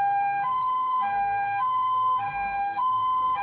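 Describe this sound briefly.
Warning signals of a Jelcz 315 fire engine leaving on an emergency call.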